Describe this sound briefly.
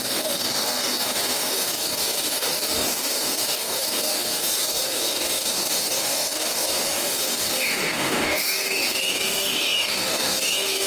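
CNC lathe turning and grooving a C45 carbon-steel (1.0503) workpiece.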